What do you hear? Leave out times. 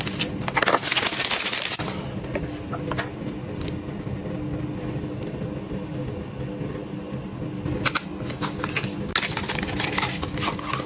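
Clicks and taps of small items being handled, over a steady low hum.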